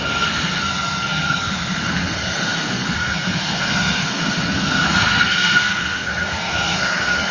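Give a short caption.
Airbus A320's twin jet engines at taxi power.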